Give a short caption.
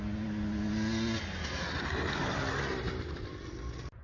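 Dirt bike engine at high revs, climbing in pitch.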